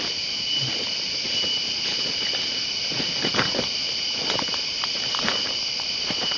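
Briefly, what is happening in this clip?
A steady, high-pitched insect chorus of the forest, several shrill tones held at once.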